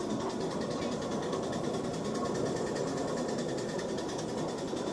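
Ride-on miniature train running along its narrow-gauge track, heard from aboard a passenger car: a steady, rapid mechanical clatter of wheels on rails and the running locomotive.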